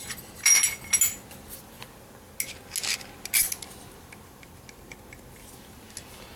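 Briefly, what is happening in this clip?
Light metallic clinks and taps of a steel Harley shovelhead rocker arm, its shaft and shim washers being handled to check rocker end play.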